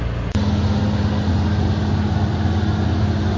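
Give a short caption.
Heavy-equipment diesel engine running steadily.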